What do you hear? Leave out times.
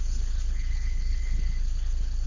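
Four short beeps.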